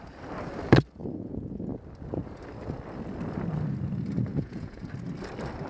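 Downhill mountain bike rolling fast over a rough dirt trail: a steady rumble of tyres on dirt and rocks, the bike rattling, and wind buffeting the microphone. Two sharp knocks ring out just after the start and about a second in as the bike hits bumps, with smaller clatters after them.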